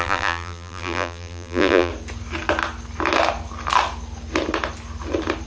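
Mouth sounds close to a microphone: crunchy bites and chewing of a dry, hard bar, about seven sharp crunches coming irregularly, with a steady low hum underneath.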